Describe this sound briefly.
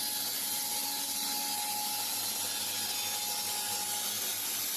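A few clicks.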